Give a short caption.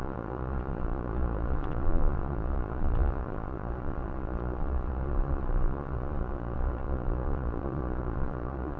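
Steady road and engine noise of a car driving at speed, heard from inside the cabin: a continuous low rumble of tyres on asphalt, muffled in the highs.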